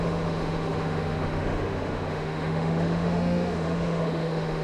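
Large 1800 cc touring motorcycle engine running at a steady cruising speed, a steady low drone, with wind noise rushing over it.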